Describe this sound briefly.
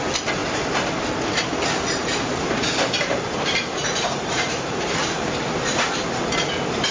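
Flight-type conveyor dishwasher running: a steady mechanical rattle from its moving pegged belt, with frequent clinks of china plates being set into the pegs.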